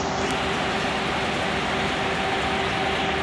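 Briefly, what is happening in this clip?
Diesel-electric locomotive, a Pakistan Railways PHA-20, idling: a steady engine drone with a steady droning note over it, gradually growing quieter.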